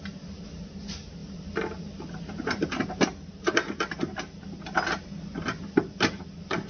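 A metal suspension bracket clanking and scraping against a car's chassis rail as it is worked into place by hand. It makes a run of irregular clicks and knocks over a steady low hum.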